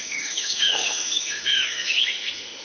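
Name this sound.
bird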